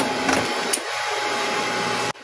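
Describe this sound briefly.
Huth hydraulic tube expander's pump motor running steadily while a stainless steel exhaust tube end is expanded on it, with sharp metal clicks and knocks.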